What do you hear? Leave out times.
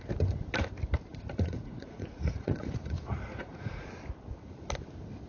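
Irregular sharp knocks, clicks and creaks from movement on a conservatory roof: the plastic roof panels and their frame bars knocking under hand and foot, mixed with bumps from handling the camera.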